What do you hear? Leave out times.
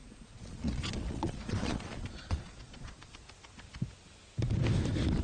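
Handling noise right at the microphone: irregular small clicks and soft low thumps.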